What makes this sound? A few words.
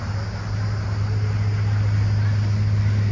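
boat engine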